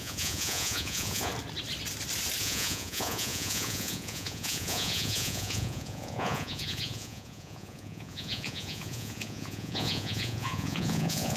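Outdoor ambience of irregular rustling and crackling clicks, with a brief pitched animal call near the end.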